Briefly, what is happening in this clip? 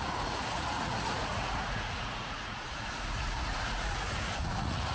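Cars passing on a rain-soaked road, their tyres hissing on the wet surface as each one swells up and fades away. Occasional short low thumps come through underneath.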